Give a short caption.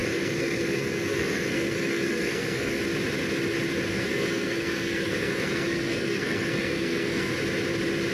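Boeing 757 cabin noise in the climb after takeoff: a steady jet-engine drone with a constant low hum, heard through the cabin from a seat beside the wing engine.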